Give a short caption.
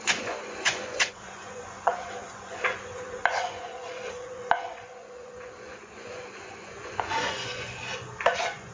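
Kitchen knife chopping on a wooden cutting board.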